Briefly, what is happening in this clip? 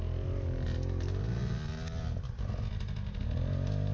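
Dirt bike engine running at low revs, the revs rising and falling unevenly as the bike creeps through rough bush.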